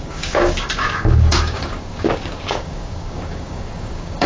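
A few separate knocks and clunks as a framed solar panel is handled and tipped onto its edge, with a heavy low thud about a second in and another knock near the end.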